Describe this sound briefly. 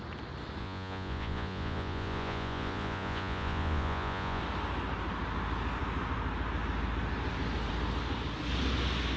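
Mercedes-AMG SL63's 4.0-litre twin-turbo V8 rumbling at low revs as the car pulls away.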